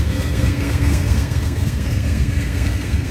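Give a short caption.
Herzog ballast cars of a freight train rolling past: a steady rumble of steel wheels on the rails, with a constant hum and scattered clicks.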